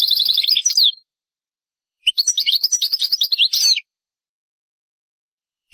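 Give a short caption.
European goldfinch singing.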